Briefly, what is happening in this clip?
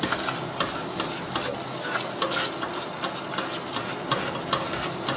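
Butter sizzling in a stainless steel saucepan.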